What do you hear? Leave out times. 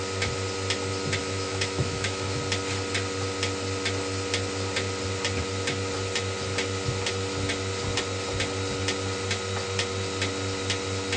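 Portable bucket milking machine running on a cow: the vacuum pump motor hums steadily while the pulsator ticks in a fast, even rhythm, drawing milk into the can.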